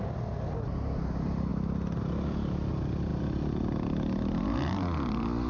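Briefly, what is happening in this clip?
Dirt bike engine running under way, heard from on the bike. Its pitch shifts with throttle and gear changes.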